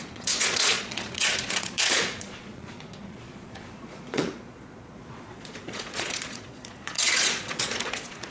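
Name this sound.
plastic bag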